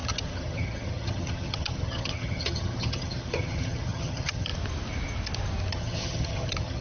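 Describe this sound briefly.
Irregular light clicks and taps of bamboo sticks being handled and fitted together by hand, with faint short high chirps now and then in the background.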